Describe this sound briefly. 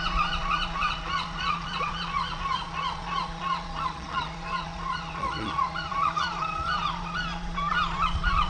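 Geese honking, a rapid run of repeated calls that overlap as several birds join in, over a steady low hum.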